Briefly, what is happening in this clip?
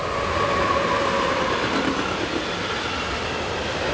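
A Stadler FLIRT electric multiple unit passes.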